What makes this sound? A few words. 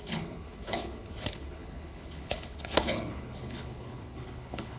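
whistle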